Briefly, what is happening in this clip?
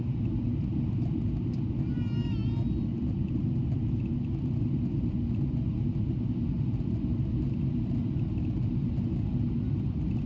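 Airliner cabin noise in flight: a steady low drone of the jet engines and rushing air, heard from inside the cabin.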